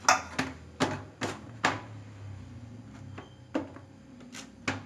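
Sharp clacks of a metal baking pan and utensils handled on a stone countertop as a baked pizza base is set into the pan and shifted about. There are about five knocks in the first two seconds, a lull, then three more near the end.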